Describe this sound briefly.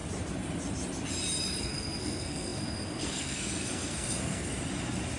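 Freight train of enclosed autorack cars rolling past on a curve: a steady rumble of wheels on rail, with thin high-pitched wheel flange squeal coming and going as the wheels grind through the curve.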